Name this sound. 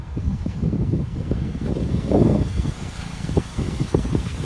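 wind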